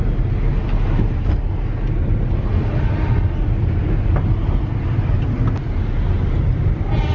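Steady low rumble of a vehicle driving along the road. Near the end a Darjeeling Himalayan Railway train's horn starts sounding, one held tone.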